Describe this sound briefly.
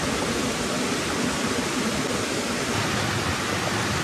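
Steady rushing hiss of flowing stream water.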